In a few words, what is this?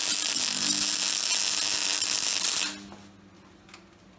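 welder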